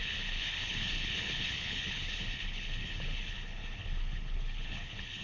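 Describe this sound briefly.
Wind and road noise on a camera mounted on the hood of a moving vehicle.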